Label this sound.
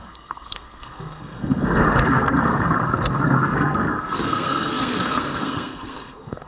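scuba regulator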